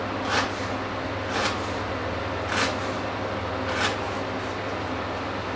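Kitchen knife chopping against a wooden cutting board, five short sharp knocks about a second apart, the last near the end the loudest, over a steady low hum.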